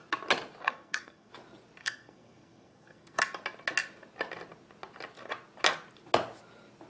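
Irregular sharp metallic clicks and clinks, about a dozen, some in quick pairs, from the parts of a Marlin 39A .22 lever-action rifle being wiggled and fitted back together so the action halves seat before the takedown screw is started.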